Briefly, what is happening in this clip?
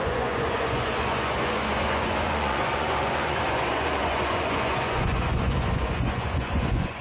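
Steady low mechanical hum of running machinery.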